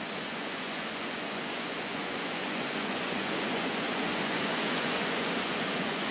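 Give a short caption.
Strong wind blowing: a steady rushing that grows gradually louder.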